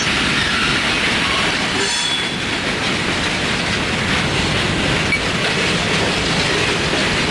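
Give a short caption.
Freight train rolling past at close range: tank cars and covered hoppers on steel wheels, clacking over rail joints.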